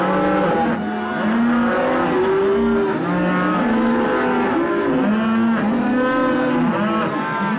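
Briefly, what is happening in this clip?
A herd of Devon cattle mooing constantly, many calls overlapping one another with hardly a gap.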